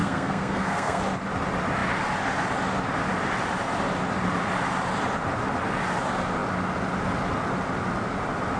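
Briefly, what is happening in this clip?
Steady road and tyre noise heard inside a moving car.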